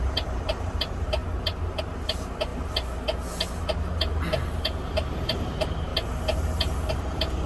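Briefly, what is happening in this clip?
Truck engine and road rumble, a steady low drone.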